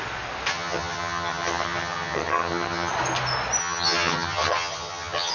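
Scattered sharp knocks and clicks, the loudest about two and a half seconds in, as a metal watering can and a small bowl are handled, with a few short high bird chirps in the second half.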